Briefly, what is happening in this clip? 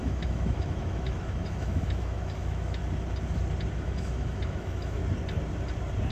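Semi truck's diesel engine running at low speed while reversing.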